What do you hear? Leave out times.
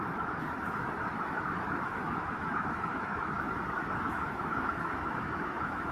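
A shallow river rushing over rocks, a steady, even wash of running water.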